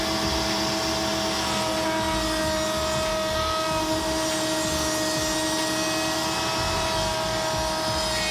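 Table-mounted router running at steady speed with a 3/8-inch bearing-guided rabbeting bit, cutting a rabbet along the inside edge of an MDF ring: a constant high whine over the rush of the cut.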